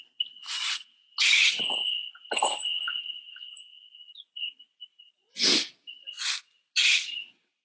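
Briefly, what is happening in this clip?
Computer audio glitching during a call: a steady high whistle-like tone broken by short chirps and sharp bursts of hiss.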